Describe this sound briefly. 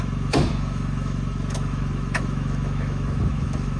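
Hammer blows on the wooden porch framing: a few scattered strikes.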